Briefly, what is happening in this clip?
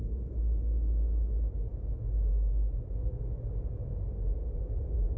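Loud, uneven low rumble of wind buffeting an outdoor camera microphone, swelling and easing.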